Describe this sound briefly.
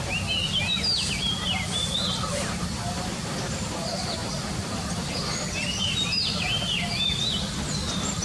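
Oriental magpie-robin singing.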